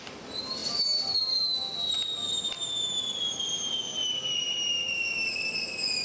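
Firework fountains burning with a whistle effect: a high, continuous whistle that starts about half a second in and slides slowly down in pitch, over the steady hiss of spraying sparks. A few sharp cracks come at the start.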